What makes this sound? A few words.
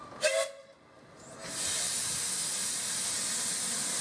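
steam locomotive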